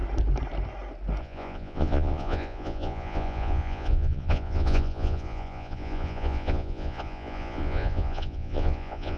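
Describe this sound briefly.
Mountain bike riding down a dirt singletrack: tyres rolling over the dirt, steady wind on the microphone, and frequent rattles and knocks from the bike over bumps.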